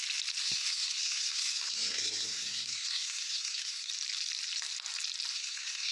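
Pork slices frying in oil on a ridged grill pan: a steady, crackling sizzle, with a few sharp clicks.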